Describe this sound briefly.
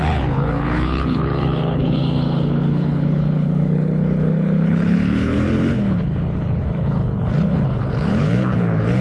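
Honda Shadow VLX 600's V-twin engine, freshly rejetted with a jet kit, pulling under way.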